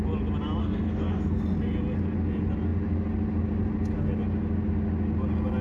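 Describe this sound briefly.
Steady drone of a car driving at a constant speed, heard from inside the cabin: engine and road noise, with faint voices now and then.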